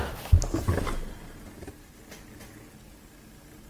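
Low thuds and clothing rustle from a person shifting and leaning forward, picked up by a clip-on lapel microphone, in the first second. A few faint ticks follow.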